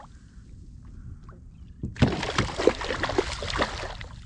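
A hooked speckled trout thrashing at the water's surface. A burst of splashing starts about two seconds in and lasts about two seconds.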